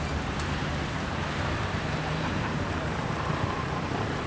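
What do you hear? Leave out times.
A steady low background rumble with a faint, even hum underneath and no distinct events.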